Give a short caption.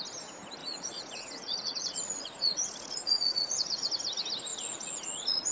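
A few low hooting bird calls.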